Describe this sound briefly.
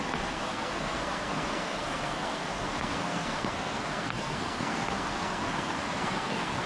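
Swollen, muddy river rushing steadily in full flow after heavy rain, with a few light clicks scattered through it.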